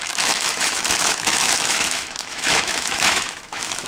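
Thin clear plastic bag crinkling and rustling as it is pulled off a cardboard box, with many small crackles throughout.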